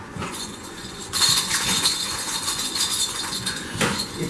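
French bulldog puppies scrambling about on a fleece blanket: a rustling, scrabbling noise that starts about a second in and eases off near the end.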